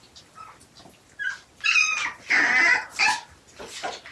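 Puppies whimpering and yipping while crowding a food plate: quiet at first, then a few short, high-pitched whines and yelps from about one and a half seconds in.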